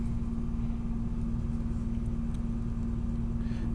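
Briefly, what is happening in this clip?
Steady low background hum with one fixed tone, with a few faint light clicks of steel tweezers against the small brass lock plug and its pins.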